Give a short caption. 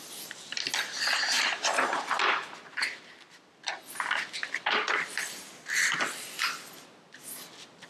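A sheet of regular origami paper rustling and crinkling in irregular bursts as it is folded in half into a triangle and creased by hand.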